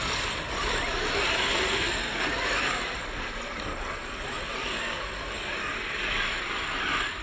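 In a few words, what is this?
RC car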